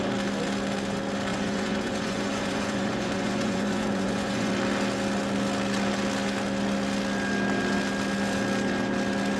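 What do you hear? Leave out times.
Stick (shielded metal arc) welding overhead with a 7018 electrode: the arc burns with a steady hissing noise over a low, even hum.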